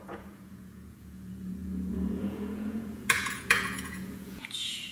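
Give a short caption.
A metal spoon clinks against a small glass bowl while a sauce is stirred.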